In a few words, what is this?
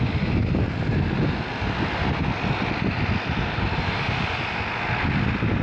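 jet airliner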